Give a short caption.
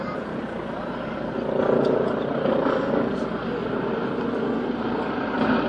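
Helicopter flying overhead.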